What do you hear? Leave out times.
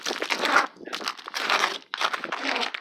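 Footsteps crunching on icy, crusted snow: a dense, continuous crackle of crunches.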